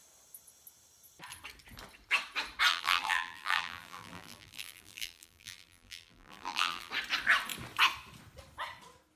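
A dog barking in two bouts of several short, loud barks, the first starting about one and a half seconds in and the second near the end.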